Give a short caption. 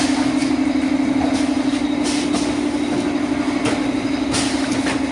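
Pneumatic cup filling and sealing machine running: a steady hum.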